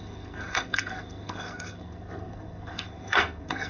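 Wire whisk stirring a thick tomato-paste sauce in a ceramic bowl, its wires clicking against the bowl a few times, the loudest click near the end.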